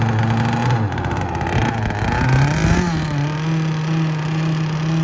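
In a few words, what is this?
RC boat engine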